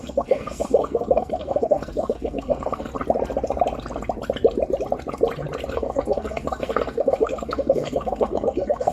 Sound effects > Natural elements and explosions
Large cauldron water with small bubbles.